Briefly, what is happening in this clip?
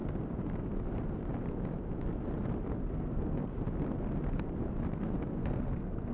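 Steady, heavy wind noise buffeting the microphone of a camera moving along a road, with vehicle and road noise underneath.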